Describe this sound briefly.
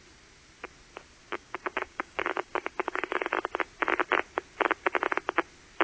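Audio of a single rat hippocampal place cell's electrical spikes, each spike a sharp pop.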